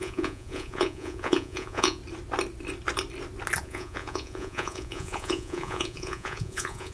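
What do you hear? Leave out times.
Close-up eating of macarons: a steady run of small crunches and chewing sounds as the crisp shells break and are chewed.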